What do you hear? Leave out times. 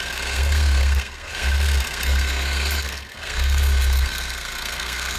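Longarm quilting machine stitching.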